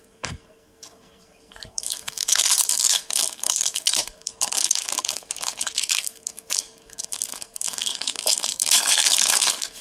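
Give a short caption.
Hands tearing open a hockey card pack.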